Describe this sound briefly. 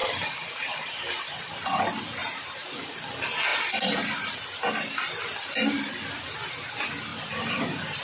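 Cooking in a pot: a utensil stirring and knocking against the pot over a steady sizzling hiss.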